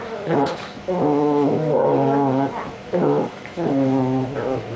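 Two small spaniels growling and grumbling at each other while play-fighting: a string of drawn-out pitched growls, each about a second long with short breaks between.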